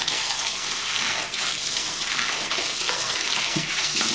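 Water running from a bathtub tap, a steady rush splashing into the tub and over someone leaning under it, with a few brief splashes.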